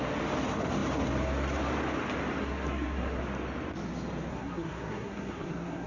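A motor vehicle passing on the street, its rumble swelling to a peak about a second in and then fading, over steady traffic noise.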